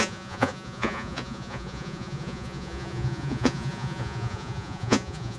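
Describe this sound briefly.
Scattered sharp clicks and snaps of a spring-loaded desoldering pump being cocked and fired at the solder joints of a power-supply circuit board while a burnt rectifier diode is desoldered, with the board and tools knocking on a wooden bench. A low steady hum runs underneath.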